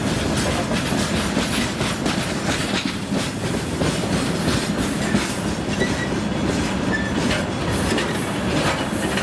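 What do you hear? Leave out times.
Freight train wagons (boxcars, tank cars and hoppers) rolling past: a continuous rumble of steel wheels on rail, with repeated knocks as wheels cross the rail joints.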